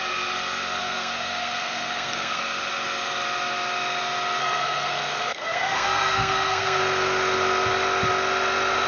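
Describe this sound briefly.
Xiaomi Dreame XR cordless stick vacuum running with its motorized carpet brush head, sucking up semolina from a tabletop: a steady high motor whine.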